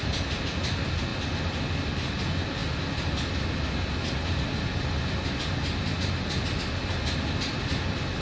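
Steady low rumbling background noise, with a few faint light ticks scattered through it.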